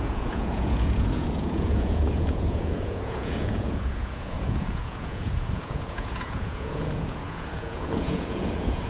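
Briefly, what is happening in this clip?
Wind buffeting the microphone of a chest-mounted camera while riding a BMX bike.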